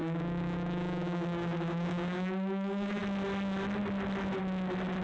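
Multirotor drone's motors and propellers humming loudly close to the onboard camera: a steady whine of several tones at once, its pitch rising slightly about two seconds in.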